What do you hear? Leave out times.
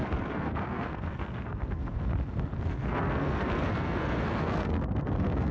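Strong wind buffeting the microphone.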